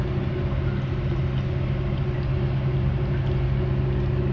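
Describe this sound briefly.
Metal fork clinking and scraping against a ceramic bowl of noodles.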